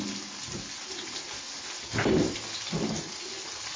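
Two beef burger patties sizzling in oil in a frying pan, a steady crackle. A sharp knock about two seconds in, and a softer one a moment later.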